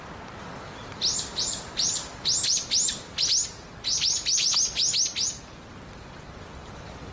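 White wagtail calling: a run of about fifteen short, sharp, high chirps, each sweeping downward, given in quick clusters from about a second in until about five and a half seconds in.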